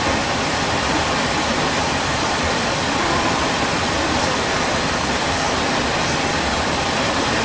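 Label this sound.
background noise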